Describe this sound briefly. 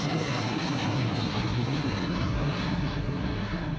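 Boeing 757-200 climbing out after takeoff. The sound of its twin turbofan engines grows steadily louder as it passes overhead, with a high whine that slowly falls in pitch.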